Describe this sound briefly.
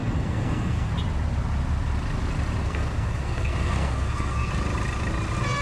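Steady low rumble of motorcycle engines and street traffic, with vehicle horns honking.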